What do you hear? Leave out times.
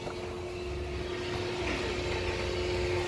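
Steady hum of a running motor, one unchanging tone over a low rumble, with a few faint taps on top.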